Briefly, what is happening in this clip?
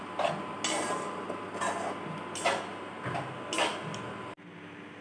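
Metal spatula striking and scraping against an aluminium kadhai while stirring noodles.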